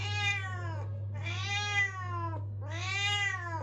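A calico cat meowing three times in long, drawn-out meows of about a second each that rise and then fall in pitch. The cat is protesting at being held up for a bath. A steady low hum runs underneath.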